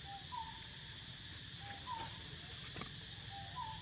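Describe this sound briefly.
Steady high-pitched drone of an insect chorus.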